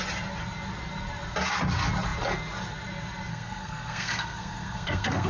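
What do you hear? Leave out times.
Fireman's coal shovel scraping and clattering as coal is fired into a steam locomotive's firebox: irregular sharp scrapes and knocks, over the engine's steady low rumble and hiss.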